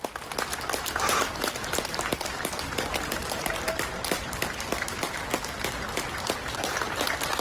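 Crowd applauding, with sharp, loud individual claps from people clapping close by standing out over the steady clatter of the wider applause.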